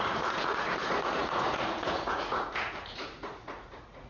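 A small audience clapping after a piano piece. The clapping is dense at first, then thins out, with only a few separate claps near the end.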